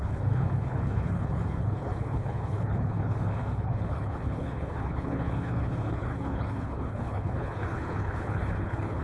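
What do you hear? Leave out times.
Stainless steel stockpot at a hard rolling boil on a solar dish cooker, boiling over under its lid: a steady low rumble of boiling water.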